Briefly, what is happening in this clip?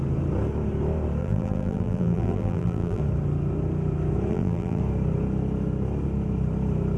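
Can-Am ATV engine running steadily under throttle, its pitch wavering a little, as it drives through a flooded trail with water washing around the wheels.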